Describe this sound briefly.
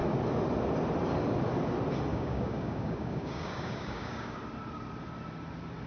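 SEPTA subway train coming through the tunnel into the station.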